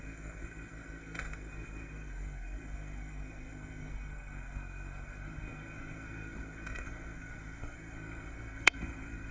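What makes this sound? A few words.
motorcycle engine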